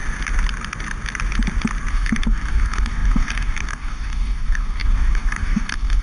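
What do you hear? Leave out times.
Mountain bike rolling down a wet, muddy dirt track: steady tyre hiss and spatter from the wet surface, with a constant crackle of small clicks and knocks from grit and the bike rattling, over a low rumble.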